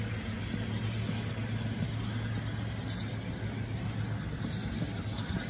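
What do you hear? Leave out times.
Diesel locomotive's engine working hard as it hauls a passenger train up a steep 1-in-36 incline, a steady low drone, with the coaches rolling past on the rails.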